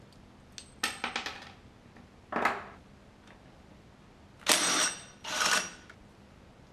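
Metal parts of a Honda Cub's centrifugal clutch clinking and rattling as they are worked loose and taken off the engine: a few light clicks and rattles, then two louder metallic clatters with a brief ring about four and a half seconds in.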